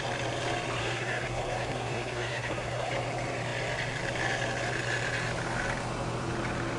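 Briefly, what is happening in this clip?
Hands slap and pat a slab of dough on a floured steel table a few times.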